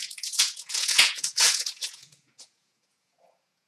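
Trading-card pack wrapper crinkling and tearing as it is opened by hand, a rapid crackle that stops about two and a half seconds in.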